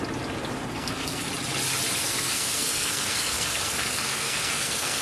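Hot oil in a wok starts sizzling hard about one and a half seconds in as food goes into it, then keeps up a steady, loud frying hiss.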